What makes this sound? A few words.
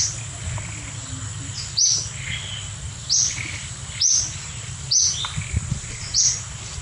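bird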